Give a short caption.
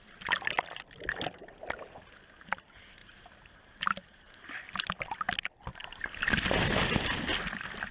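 Ocean surf washing over a GoPro at the waterline.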